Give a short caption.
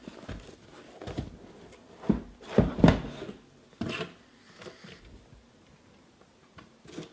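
Sealed hobby boxes being slid out of a cardboard shipping case and set down on a table: irregular scrapes, rustles and knocks.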